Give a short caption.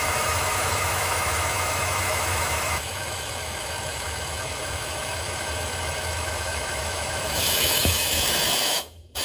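Wet/dry shop vacuum running, its nozzle sucking leftover defrost water and debris from the freezer's drain pan under the evaporator coil. The sound drops out briefly a few times.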